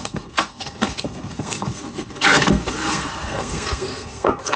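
Cardboard box being opened by hand: a sharp snap as the tucked flap comes free, then cardboard scraping and rubbing as the lid is lifted open, and another sharp knock near the end.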